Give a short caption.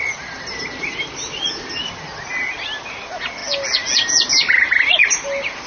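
A nightingale singing varied high phrases.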